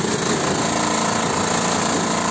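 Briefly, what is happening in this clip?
Engine of a homemade tractor running loud and steady while the tractor is driven.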